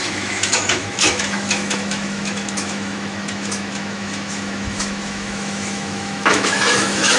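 A handleless frying pan holding pork in a roasting bag being lifted off a gas hob and slid into the oven: a few knocks about a second in, then a longer scraping clatter near the end as it goes onto the oven rack. A steady low hum runs underneath.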